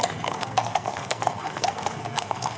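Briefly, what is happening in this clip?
Hooves of a column of cavalry horses clip-clopping on an asphalt street at a walk: a continuous, irregular clatter of many hooves.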